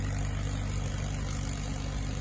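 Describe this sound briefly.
International Harvester TD-9 crawler dozer engine idling steadily, with a constant low hum.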